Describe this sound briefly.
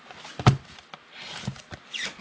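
Wrappers of Donruss football trading card packs crinkling and tearing as the packs are ripped open by hand. The rustling comes in three spells.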